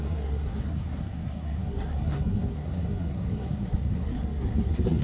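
Caterpillar 330 tracked excavator's diesel engine running steadily, a low even rumble with a few faint clicks.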